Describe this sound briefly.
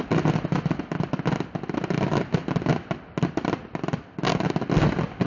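Daytime aerial fireworks: a dense, continuous run of rapid bangs and crackling reports from shells bursting overhead, with no real pause.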